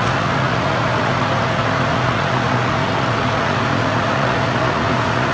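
Steady hum of a building's ventilation system: a constant low drone with a fainter higher tone over an even hiss of moving air.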